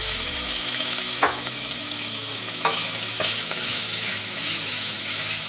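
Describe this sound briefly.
Chopped bacon sizzling and frying in hot oil in a stainless steel pot.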